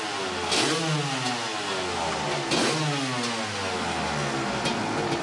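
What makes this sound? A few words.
motorcycle engine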